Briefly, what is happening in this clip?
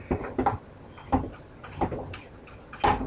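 Kitchen handling noise from hands working over a funnel at the sink: a run of clicks, light knocks and rustles.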